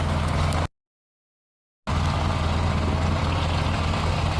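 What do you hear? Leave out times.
Four-wheeler (ATV) engine running with a steady low drone.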